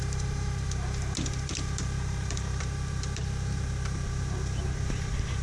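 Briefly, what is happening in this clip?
Forklift engine running steadily at idle.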